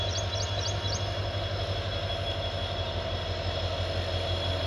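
WDP4D diesel locomotive's EMD two-stroke engine running steadily as it slowly reverses with its coaches, a pulsing low hum with a steady high whine over it. A quick run of six short high chirps sounds in the first second.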